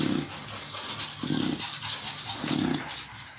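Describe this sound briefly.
A nursing chow chow's slow, heavy breathing.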